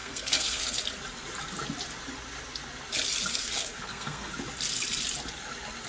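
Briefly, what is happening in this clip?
A knife cutting bell peppers on a wooden cutting board, with scattered sharp knocks.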